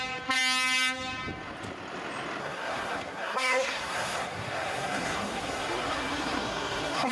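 Truck air horn sounding in short, steady-pitched blasts: one ending just as the sound begins, another about half a second in, one about three and a half seconds in, and one more starting near the end. Underneath runs the steady noise of a heavy truck with a loaded low-loader trailer driving past close by.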